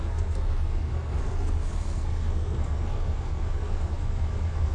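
Setra 309 HD bus on the move, heard from the driver's seat: a steady low engine and drivetrain rumble with road noise.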